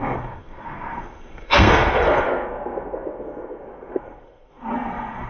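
A single shotgun shot fired at a flushing woodcock, about two seconds in, its report dying away over roughly two seconds; the shot misses.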